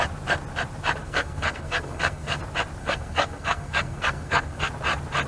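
Salt shaker shaken over a pot of soup, an even run of about four rattling shakes a second.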